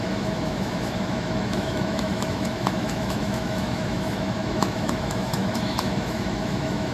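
Steady background hum and hiss, with a handful of sharp light clicks from about two and a half to five and a half seconds in: a comb tip and fingernails scratching through dandruff on a dry scalp in natural hair.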